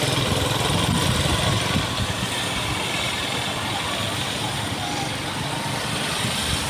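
Small motorcycle engine running as the bike rides away, its sound fading slightly into steady outdoor background noise.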